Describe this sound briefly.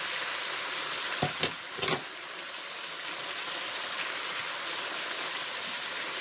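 Battered chicken pieces sizzling steadily in hot oil in a frying pan, nearly done cooking.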